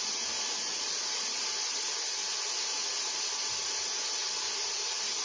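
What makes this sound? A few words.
compressed air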